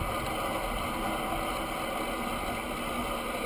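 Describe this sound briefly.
Steady wind rush and tyre noise on a bike-mounted camera riding a road bicycle, easing slightly as the bike slows.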